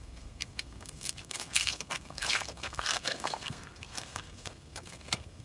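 Foil wrapper crinkling and tearing as it is peeled off a chocolate surprise egg: a run of quick, crisp crackles that starts a little under a second in and goes on until near the end.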